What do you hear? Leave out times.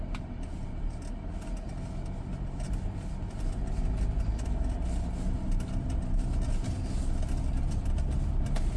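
SsangYong Rexton Sports pickup's diesel engine pulling steadily in low-range four-wheel drive up a steep off-road climb.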